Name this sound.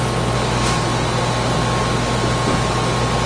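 fan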